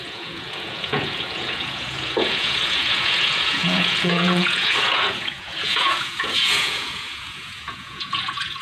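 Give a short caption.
Metal ladle stirring a thin, watery chilli-tamarind gravy in a steel wok.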